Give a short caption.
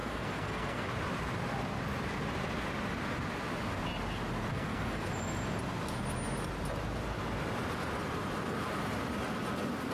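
City street traffic noise throughout.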